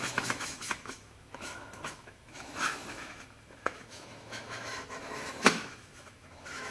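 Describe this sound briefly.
Felt-tip marker rubbing and scratching across a paper plate as stripes are coloured in, in short, irregular strokes.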